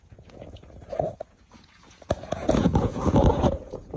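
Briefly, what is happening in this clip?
Asian water monitors feeding on raw chicken organs: irregular chewing, snapping and knocking.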